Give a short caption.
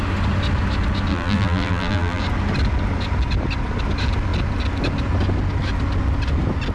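A motor engine running steadily and close, with a dense, irregular clatter of short ticks over its low hum.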